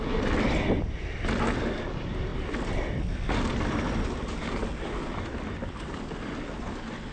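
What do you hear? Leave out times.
Wind buffeting the camera microphone and a mountain bike's tyres rumbling over a dry dirt trail at speed, with frequent knocks and rattles as the bike hits bumps.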